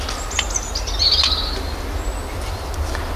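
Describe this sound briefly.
Whittling knife paring a lime-wood blank.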